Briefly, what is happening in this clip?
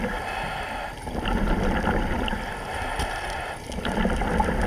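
A surface-supplied diver's breathing heard through the dive radio.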